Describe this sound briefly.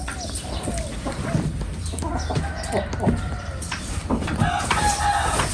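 Chickens clucking faintly in short curved calls.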